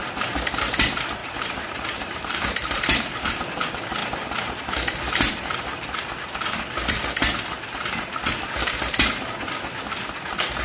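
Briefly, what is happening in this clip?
Antique hit-and-miss stationary engines, a 2 hp Novo and a 1½ hp John Deere, running unloaded.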